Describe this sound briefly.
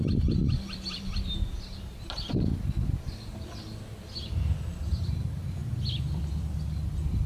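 Small birds chirping.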